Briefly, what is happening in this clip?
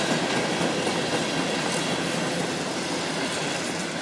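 Freight train cars rolling past at speed.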